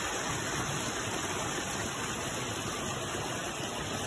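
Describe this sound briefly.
Rocky mountain stream rushing and splashing over boulders in small cascades, a steady, even wash of running water.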